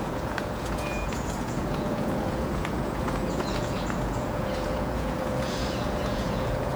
London Borough of Lewisham, Greater London, UK - Foxes, Ice Cream jingles, Jays, Planes and Rain
The edge of Hither Green Cemetery. Rainy South London evening.